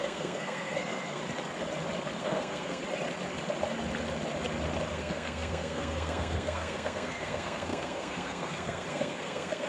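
Steady rush of water pouring into a pond.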